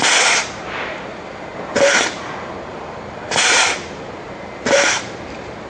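Compressed air hissing out of a 5-way 2-position double-solenoid NAMUR valve's exhaust ports in four short bursts, roughly every one and a half seconds, as its manual overrides are pushed to stroke the pneumatic actuator one way and then back.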